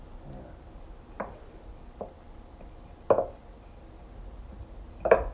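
Scattered knocks and light clatter: four or five separate hits, the loudest about three and a half seconds in and again near the end.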